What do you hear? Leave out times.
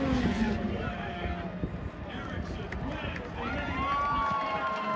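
Grandstand crowd at an IndyCar race cheering and shouting, many voices overlapping.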